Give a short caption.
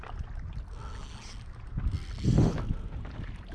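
Wind rumbling on the microphone and water lapping at a small boat.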